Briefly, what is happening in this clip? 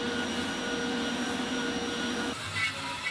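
The electric motor of a workshop machine running steadily with a vacuum-like whoosh and a few steady tones.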